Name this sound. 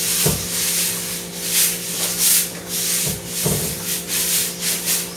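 scrubbing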